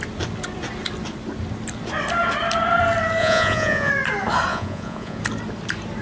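A rooster crows once, one long call of about two and a half seconds starting about one and a half seconds in and dropping slightly in pitch at the end. Short wet clicks of a man chewing and smacking his lips come and go around it.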